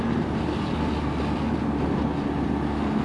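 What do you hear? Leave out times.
BMW R1250 GS Adventure's boxer-twin engine running under throttle on the move.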